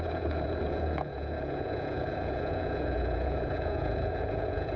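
Mini bike's small engine running steadily while riding along, dipping briefly about a second in.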